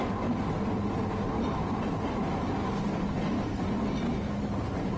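Tosaden streetcar running along its track, heard from inside the car: a steady running noise with a low hum.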